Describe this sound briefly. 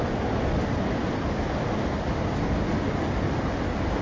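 Heavy rain pouring steadily, heard as a dense, even hiss.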